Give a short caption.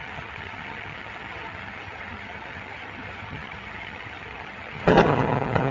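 Heavy tropical rain falling steadily.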